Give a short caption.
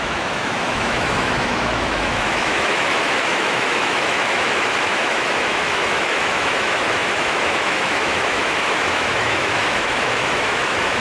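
River water rushing steadily.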